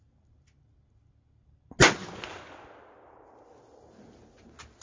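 A single shot from a Remington 591M bolt-action rifle in 5mm Remington Rimfire Magnum, about two seconds in, with a long echoing tail that dies away over a second or so. A couple of sharp clicks follow near the end.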